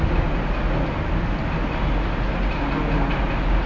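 Steady rumbling room noise with a constant low electrical hum and no clear events.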